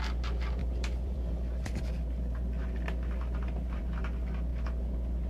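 A kitten crunching dry kibble from a plastic tub: quick, irregular crunches and clicks, several each second, over a steady low hum.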